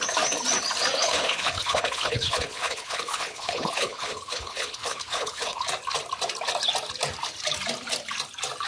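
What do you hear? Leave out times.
Water pouring from a blue plastic jerrycan's spout into a metal bucket, splashing into the water already in it, with a quick, regular run of gurgles from the can.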